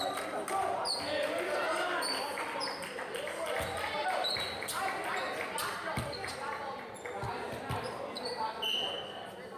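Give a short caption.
Volleyball rally in a gymnasium: the ball knocking off hands and the floor.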